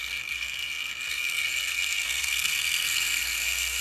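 Roundhouse MDC two-truck Shay HO-scale model locomotive running along the track on DC power, its motor and gear drive whirring with a steady high whine over a low hum, a little noisy. The sound grows louder from about halfway through.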